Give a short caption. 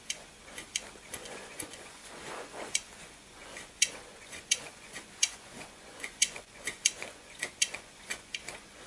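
Welded sheet-steel test piece being flexed back and forth by gloved hands to tear the weld apart, a destructive test of the weld. Irregular sharp metallic clicks throughout.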